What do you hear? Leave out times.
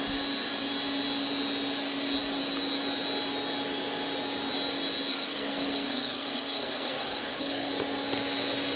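1949 Electrolux Model XXX canister vacuum running, a steady motor hum under a strong rush of air.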